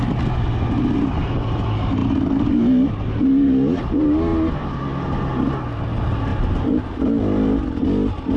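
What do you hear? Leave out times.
2024 Husqvarna TE300 fuel-injected two-stroke dirt bike engine being ridden.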